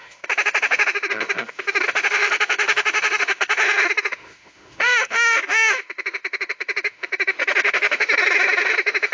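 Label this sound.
goose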